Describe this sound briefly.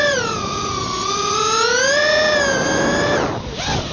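FPV quadcopter's electric motors and propellers whining. It starts as a steady low hum while idling on the ground.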